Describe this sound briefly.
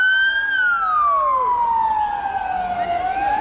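A crowd shouting and cheering.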